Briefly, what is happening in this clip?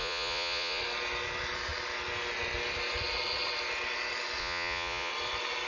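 DeWalt DWP849X variable-speed rotary polisher running steadily with a constant motor whine as its wool compounding pad works heavy-cut compound into oxidized fiberglass gelcoat.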